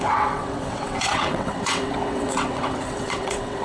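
Golden retriever eating from a metal food bowl: a short scrape near the start, then several sharp clinks against the metal. A faint steady hum underneath.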